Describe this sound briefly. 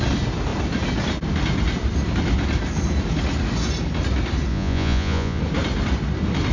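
Canadian Pacific diesel freight train.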